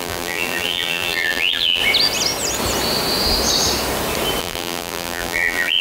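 A songbird singing. Two phrases of quick fluty notes climb upward in pitch, one about half a second in and one near the end, with a steady whistled note between them, over a faint hiss.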